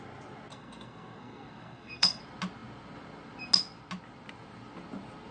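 PUK micro pulse-arc welder firing two sharp weld pulses on sterling silver, about a second and a half apart, each with a short high ring and followed by a fainter click.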